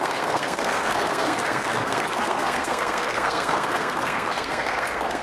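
Audience applauding: dense, steady clapping that starts suddenly and dies down near the end.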